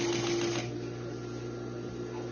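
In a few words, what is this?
sewing machine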